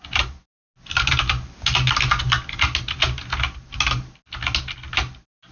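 Typing on a computer keyboard: a quick run of keystrokes, broken by a couple of brief pauses.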